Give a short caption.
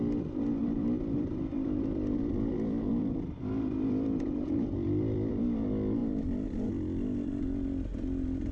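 Dirt bike engine running under constantly changing throttle, the revs rising and falling as it rides over rough trail.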